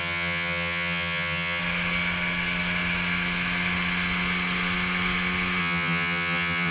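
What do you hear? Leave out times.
Evinrude 9.9 hp outboard motor running hard with the boat up on the plane, a steady engine whine whose pitch creeps slightly up over the stretch.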